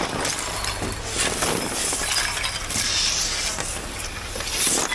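A wooden table or cabinet being moved, knocking and scraping on a concrete floor in irregular clatters. Underneath is the steady low drone of a truck engine.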